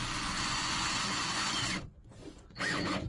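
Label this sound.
cordless drill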